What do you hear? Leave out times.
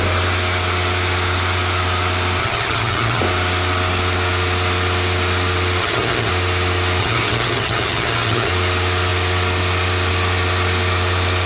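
Blower fan of an inflatable lawn decoration running steadily, a constant mechanical hum with a few steady tones.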